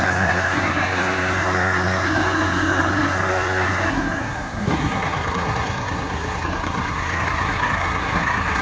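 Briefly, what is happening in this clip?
Tractor diesel engine running hard at high revs, pulling against a trolley stuck in mud.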